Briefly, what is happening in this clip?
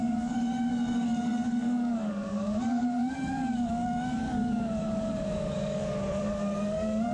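FPV racing quadcopter's four brushless motors (T-Motor F40 II, 2600kv, on KISS ESCs) whining in flight, the pitch swinging up and down with the throttle.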